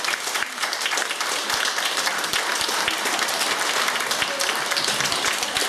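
A small crowd of people applauding, many hand claps overlapping.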